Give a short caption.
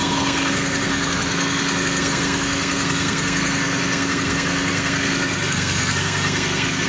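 Engines of a small portable borehole drilling rig and its mud pump running steadily under load while the bit drills and drilling mud is circulated.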